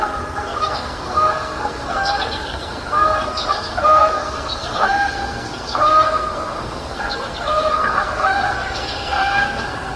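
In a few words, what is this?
animal calls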